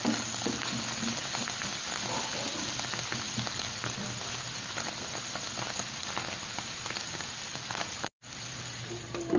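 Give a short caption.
Zucchini slices and mushrooms sautéing in butter in a nonstick frying pan over medium heat: a steady sizzle with scattered crackles, with a wooden spatula knocking and scraping against the pan as it stirs.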